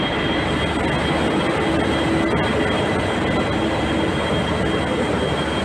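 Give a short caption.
Train running.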